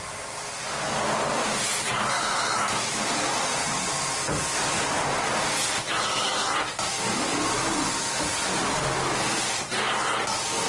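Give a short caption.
Hot-water carpet extraction wand sucking air and water up its vacuum hose as it is worked across the carpet.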